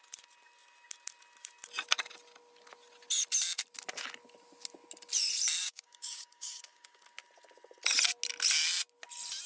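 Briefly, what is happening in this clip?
Hand-tool carpentry work: a hand staple gun snapping as it fastens wire mesh to a wooden screen-door frame, with many sharp clicks and knocks of 2x4 lumber being handled and fitted. There are a few longer rasping runs, a cordless drill driving screws into the wood.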